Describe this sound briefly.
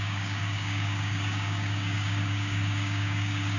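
Truck-mounted crane's engine running steadily with a low hum.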